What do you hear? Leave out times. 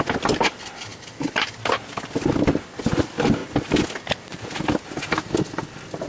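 Irregular clinks, clanks and knocks of metal tools and the cast-iron parts of an antique woodworking vise as it is taken apart by hand on a wooden bench.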